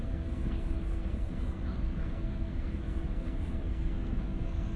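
Steady low rumble inside a Shanghai Metro Line 2 train, with a constant mechanical hum over it.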